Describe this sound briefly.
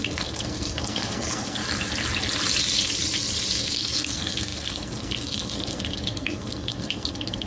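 A tortilla frying in shallow oil in a small pan.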